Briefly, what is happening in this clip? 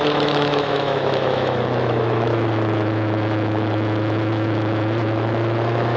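Sportbike engine at speed, heard from on board.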